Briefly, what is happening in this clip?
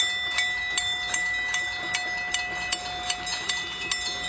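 Scattered clapping and clanging of neighbours applauding from their windows, many sharp irregular claps, over a struck metal bowl that keeps ringing steadily on a few high tones.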